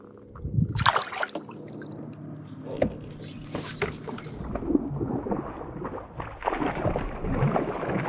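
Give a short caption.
Water splashing as a hooked largemouth bass thrashes at the surface beside a kayak and is brought to the net.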